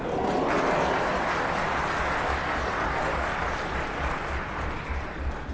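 Snooker arena audience applauding a successful escape from a snooker. The applause swells within about a second, then gradually dies away over several seconds.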